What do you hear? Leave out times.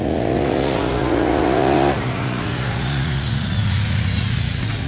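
A solo racing motorcycle's engine at full throttle. It rises in pitch.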